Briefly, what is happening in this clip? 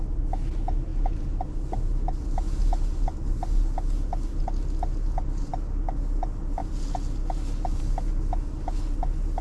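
Cabin noise of a 2021 Toyota RAV4 Hybrid driving slowly on a snow-covered road: a steady low rumble of tyres over snow with a fast, even ticking.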